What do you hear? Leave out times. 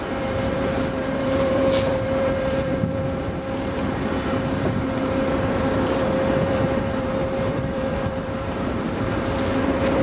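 Ship's deck crane machinery running steadily: a constant mechanical hum with a held mid-pitched whine.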